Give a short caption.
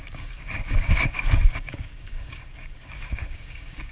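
Mountain bike rolling over tarmac and block paving: low tyre rumble and wind on the microphone, with the bike rattling and a steady high buzz.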